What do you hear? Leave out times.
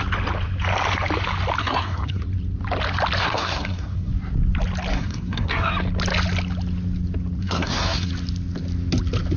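Steady low hum of a bass boat's electric trolling motor. In the first part it is broken by a few short rushing noises, and later by a run of sharp knocks and clatters on the fibreglass deck.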